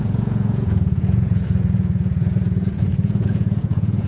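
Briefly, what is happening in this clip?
Motor vehicle running steadily while travelling along a road: a loud, unbroken low engine drone with road noise.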